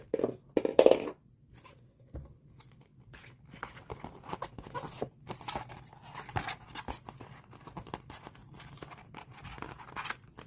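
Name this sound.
paper poster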